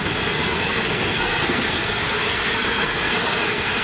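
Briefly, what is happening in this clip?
Long freight train of steel coal hopper wagons rolling past: a steady rumble and rattle of wagon wheels on the rails.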